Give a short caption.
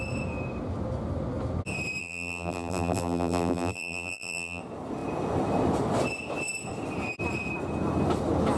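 Alishan Forest Railway narrow-gauge train running with a steady rumble of wheels on rail, and high-pitched wheel squeal from the tight curves of the spiral climb around Dulishan.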